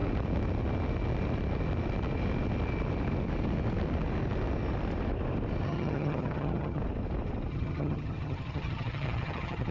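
Dirt bike ridden on a gravel road, its engine running under wind noise on the microphone as it slows from speed. About eight seconds in the wind dies away as the bike rolls to a stop, and the engine's even idle beat comes through.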